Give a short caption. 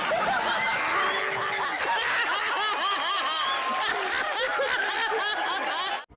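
A studio audience laughing and clapping, many voices at once.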